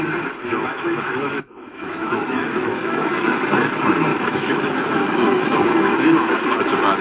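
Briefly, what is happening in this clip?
Speech from a distant AM station on 570 kHz playing through the C.Crane CC Radio EP Pro's speaker.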